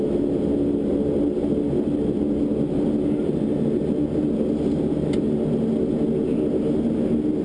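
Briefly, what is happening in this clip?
Cockpit noise of a Beech 1900D's twin Pratt & Whitney PT6A-67D turboprop engines and propellers running steadily: a constant drone with several humming tones over a low rumble.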